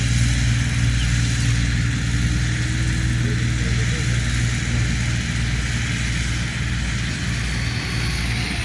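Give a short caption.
Electric ducted-fan model jet (a 105 mm EDF L-39) in flight.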